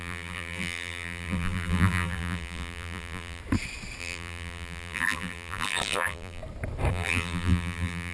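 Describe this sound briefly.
Water lapping and sloshing around an action camera held at the river surface.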